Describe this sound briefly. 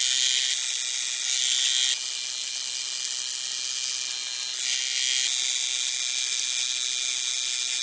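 Tattoo machine buzzing steadily as the needle works into skin.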